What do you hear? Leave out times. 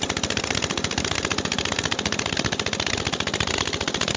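A river passenger boat's diesel engine running steadily, with a fast, even knocking beat.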